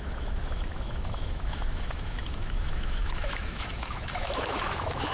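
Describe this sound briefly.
Legs wading through shallow creek water.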